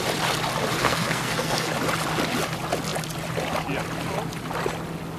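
Water sloshing and splashing in irregular bursts, thinning out about four and a half seconds in, over a steady low hum.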